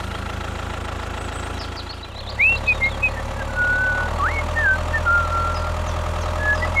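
Tractor engine running steadily, getting louder about two seconds in. Short high whistled chirps come and go over it.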